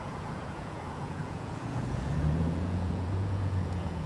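Car engine and road noise heard from inside the cabin while driving: a steady low hum that grows louder and a little higher about halfway through, as the car picks up speed.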